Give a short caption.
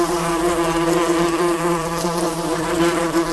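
A swarm of yellowjackets buzzing around their paper nest: a steady, many-winged drone with one clear hum at its core.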